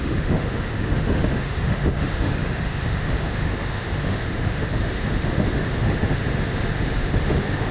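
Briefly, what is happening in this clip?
Engine of a moving road vehicle running steadily, with wind buffeting the microphone as it rides along the road.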